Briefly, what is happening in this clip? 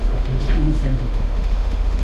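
1955 Land Rover Series 1 engine idling steadily with a low, even rumble.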